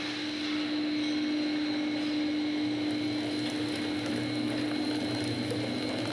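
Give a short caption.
Twin-shaft cardboard shredder driven by a 2 HP electric motor, running with a steady hum while its interlocking cutter blades chew corrugated cardboard into small pieces.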